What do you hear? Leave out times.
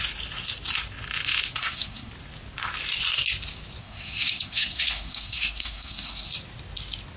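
Clear slime being squeezed out of a plastic piping bag: the crinkle of the bag and the wet crackles and pops of the slime as it is piped out, in irregular bursts.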